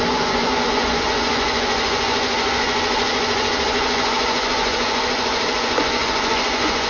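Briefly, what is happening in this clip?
A machine's motor running steadily with a constant, even-pitched drone.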